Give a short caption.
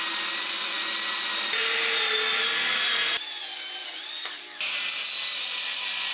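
Corded electric chainsaw and electric hand planer cutting solid wood.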